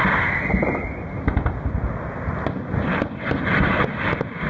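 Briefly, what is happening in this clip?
Fireworks display: aerial shells bursting one after another, many sharp bangs in quick succession over a continuous rumble of reports.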